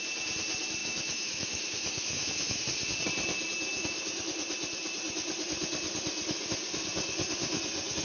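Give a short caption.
Rig-mounted electric diamond core drill running while boring a 6-inch core through a reinforced-concrete beam: a steady high motor whine over a grinding noise.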